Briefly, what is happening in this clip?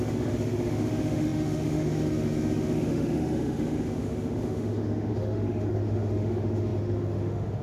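Diesel engines in the power pack car of a Stadler Class 755 bi-mode train running, a very loud steady drone with several low tones, heard from the corridor that runs through the power car.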